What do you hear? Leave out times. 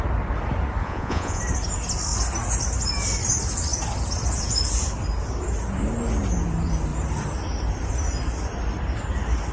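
Outdoor ambience.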